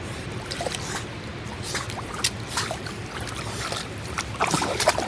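Water sloshing and small splashes as a dog paddles in and then wades through shallow water, with a brief cluster of splashing about four and a half seconds in.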